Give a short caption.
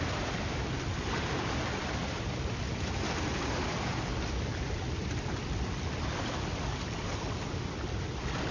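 River waterfall rushing steadily.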